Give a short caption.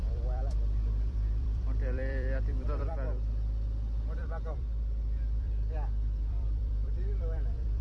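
Mitsubishi Canter diesel engine and road noise heard inside the cab of a moving microbus, a steady low rumble.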